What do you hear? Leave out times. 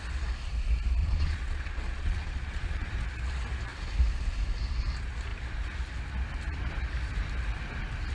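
Wind buffeting the microphone in a deep, uneven rumble, over the rush and splash of water along the hulls of a Nacra F18 catamaran sailing at speed.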